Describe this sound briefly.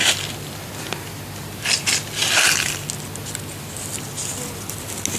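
Short, scattered rustles and crackles of dry leaf litter and of the phone being handled.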